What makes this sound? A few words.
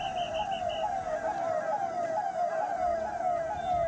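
siren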